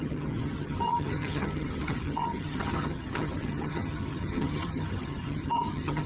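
Checkout beeping three times as groceries are rung up, with knocks and clatter of tins and packages being handled on a steel counter.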